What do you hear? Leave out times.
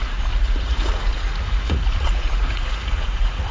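Kayak paddling on a river: paddle strokes splashing and water sloshing against the hull, with wind buffeting the microphone.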